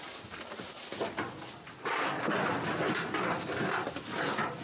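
Irregular clattering and rustling as someone pushes through dry weeds between corrugated iron sheets, starting about two seconds in.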